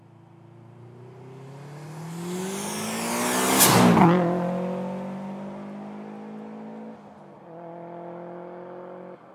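Modified 2003 Subaru WRX STI's turbocharged flat-four, with a 3-inch stainless exhaust and titanium cannon muffler, passing by under acceleration. The engine note rises in pitch and grows louder as the car approaches, is loudest as it passes about four seconds in and then drops in pitch, and keeps pulling as it moves away, with a brief dip about seven seconds in and a sudden cutoff near the end.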